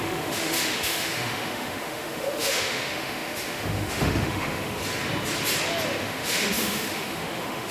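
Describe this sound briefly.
Automated hot-forging press line for bearing rings running.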